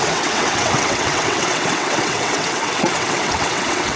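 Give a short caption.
Irrigation water gushing steadily through a brick channel outlet.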